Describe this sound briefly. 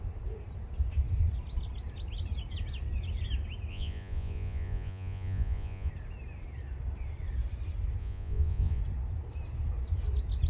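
Songbirds singing short phrases of quick descending chirps, repeated several times, over a low steady rumble.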